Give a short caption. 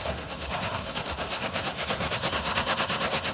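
Dry coconut being grated on a stainless-steel box grater.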